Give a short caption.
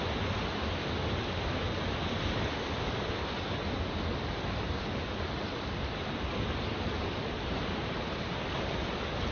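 Atlantic waves surging and breaking among shoreline rocks.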